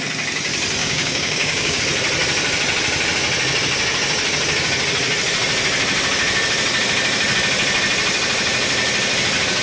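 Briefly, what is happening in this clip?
Pneumatic impact wrench hammering steadily as it tightens the nuts where the leaf spring clamps to a lorry's axle.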